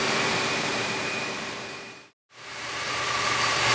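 Steady hum and hiss of swimming-pool plant-room machinery, pumps and pipework running, with a few steady tones in it. It fades out to a moment of silence a little past halfway and fades back in.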